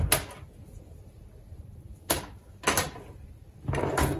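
Straightened coat-hanger wire rods and plastic strip connectors being handled and set down on a wooden worktop: a few separate light knocks and clicks, with a small cluster near the end.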